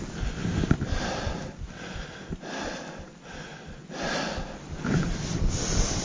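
Skis carving through snow in quick turns, making rhythmic swishes about two a second, with wind rumbling on the microphone, louder in the last few seconds.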